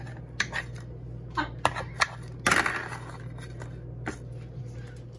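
Kitchen scissors snipping a tortilla into pieces over a plastic plate: a string of sharp snips and clicks, with a louder clatter about two and a half seconds in. A steady low hum runs underneath.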